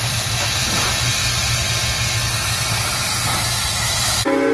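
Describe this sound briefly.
Steam locomotive 3025 hissing steadily.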